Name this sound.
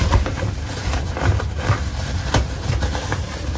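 bed sheet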